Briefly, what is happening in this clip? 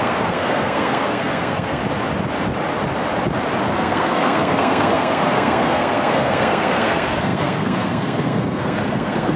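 Lake Superior waves breaking and washing over a flat rock shoreline.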